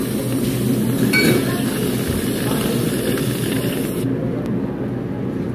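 Whipped-cream dispenser hissing as it pipes cream onto an iced drink, the hiss cutting off about four seconds in, over a steady background hum.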